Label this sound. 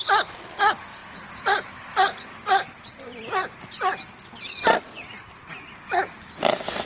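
animal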